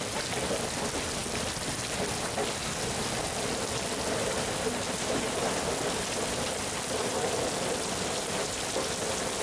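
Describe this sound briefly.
Hail and heavy rain pelting a shingled roof and a gutter downspout: a dense, steady cacophony of small hailstones clattering and bouncing, mixed with the hiss of the rain.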